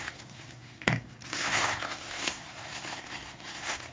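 Gift wrapping crinkling and tearing as a package is opened by hand, with a sharp click about a second in and the loudest rustling just after.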